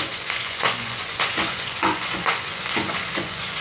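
Chopped onion and dried red chillies sizzling in hot oil in a metal kadai, a tempering. A perforated metal spatula stirs them, scraping and knocking against the pan about every half second.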